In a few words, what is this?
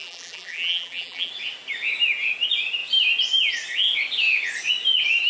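bird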